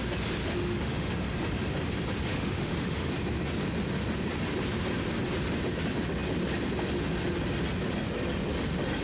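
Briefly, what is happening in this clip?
Freight train covered hopper cars rolling past close by: a steady rumble of steel wheels on the rails with clicking over the rail joints.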